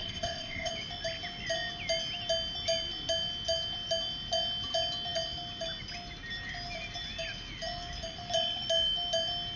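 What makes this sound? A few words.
cowbell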